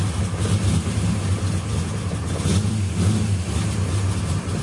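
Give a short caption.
Car engine running cold at a steady idle with no choke, heard inside the cabin through a 3-inch catted X-pipe and 2.5-inch Dynomax Super Turbo mufflers. It makes a steady low drone at about 83 dB in the cabin.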